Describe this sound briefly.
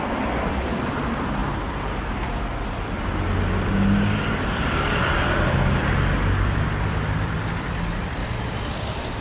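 A motor vehicle passing on the street.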